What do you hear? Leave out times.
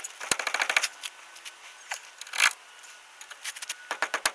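Metal clicks and scrapes in quick runs as tools work at rusted brake caliper mounting bracket bolts.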